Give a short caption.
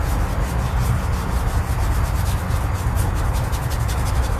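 Paintbrush working fabric paint into a dark denim jacket.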